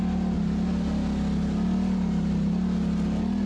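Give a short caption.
Polaris Sportsman ATV's twin-cylinder engine running at a steady trail-riding pace, the revs rising and falling slightly.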